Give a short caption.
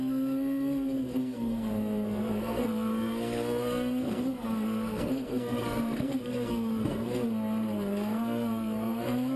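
Renault Clio Kit Car rally engine at high revs, heard from inside the stripped, roll-caged cabin: the engine note keeps rising and falling through the gears and corners, with a few brief dips in loudness.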